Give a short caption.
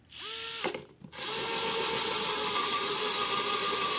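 Vessel 220USB P1 electric screwdriver running at its top 400 rpm setting, turning a self-centering drill bit into plywood to pre-drill screw holes.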